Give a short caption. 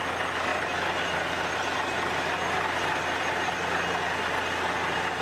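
Truck-mounted borewell drilling rig running steadily under load while it drills the bore hole, with mud slurry being flushed out. The machine noise is loud and even.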